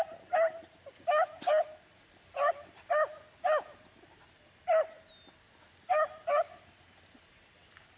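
A beagle baying on a rabbit's scent trail, giving about ten short, loud barks in pairs and a run of three, with a pause before a last pair near the end.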